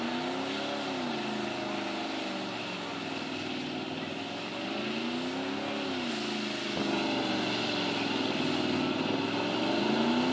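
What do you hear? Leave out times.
Chevy Z71 pickup's engine held at high revs during a long burnout.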